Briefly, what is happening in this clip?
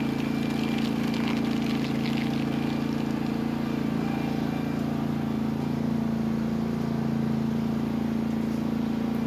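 Ride-on floor scraper's motor running steadily, with intermittent crackling as its blade breaks white floor tiles up off the concrete.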